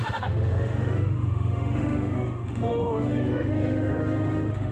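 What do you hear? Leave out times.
A vehicle engine running steadily while driving over rough pasture.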